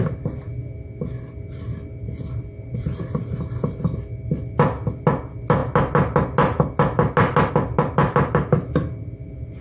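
Wooden spoon scraping and knocking against the bottom and sides of an aluminium pressure cooker, stirring coconut oil that is still solid and melting. There are scattered faint scrapes at first, then a quick run of strokes at about four a second for about four seconds, stopping about eight and a half seconds in.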